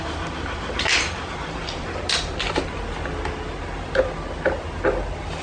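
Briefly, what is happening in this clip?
A few light clicks and taps.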